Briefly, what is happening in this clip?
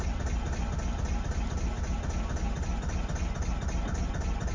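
Narrowboat's diesel engine running steadily under way at cruising speed, a low, evenly pulsing chug.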